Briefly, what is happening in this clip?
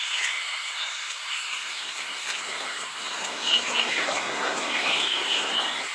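Small birds chirping and calling over faint outdoor ambience.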